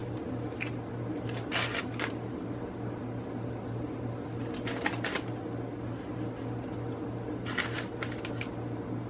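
A plastic lid used as a cookie cutter is pressed and twisted into soft dough lying on a plastic bag, giving a few short crinkles and rustles of the plastic with light taps. A steady low hum runs underneath.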